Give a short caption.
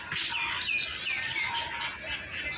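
A small bird chirping faintly.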